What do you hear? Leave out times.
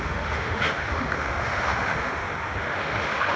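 Small lake waves lapping and splashing around a drifting canoe and along the rocky shore.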